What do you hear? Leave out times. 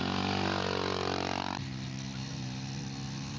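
Racing quad ATV engines revving and easing off as the quads ride past, the pitch rising and falling with the throttle.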